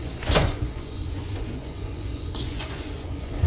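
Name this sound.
sponge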